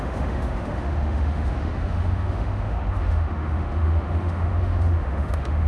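Outdoor city street noise: a steady low rumble of road traffic, with a faint held engine tone passing twice.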